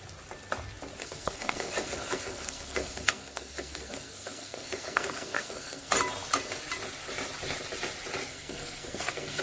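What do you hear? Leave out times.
Ground masala paste and curry leaves frying in ghee in a nonstick kadai, sizzling, while a silicone spatula stirs and scrapes through the paste.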